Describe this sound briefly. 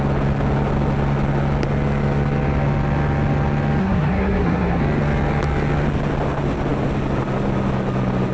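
Yamaha MT-07 parallel-twin engine with an Akrapovič exhaust running at steady cruising revs while riding, under a haze of wind rush.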